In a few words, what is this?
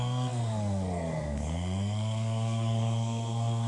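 chainsaw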